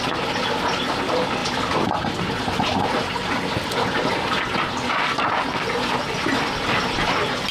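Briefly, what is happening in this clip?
Water running steadily.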